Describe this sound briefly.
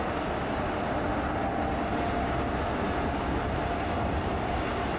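Steady drone of a passing river cargo barge's engine, with faint humming tones over a low rumble.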